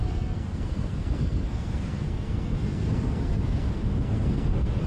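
Wind buffeting the microphone over the steady wash of waves and surf.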